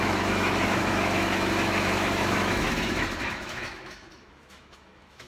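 Harbor Freight 6.5 horsepower single-cylinder engine running steadily on a pitman arm log splitter, then shutting down about three seconds in and winding down to a stop. A few faint clicks follow near the end.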